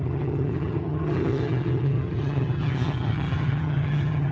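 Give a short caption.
A pack of street stock race cars lapping a dirt oval: several engines running hard together, their pitch rising and falling as the cars pass and get back on the throttle out of the turns.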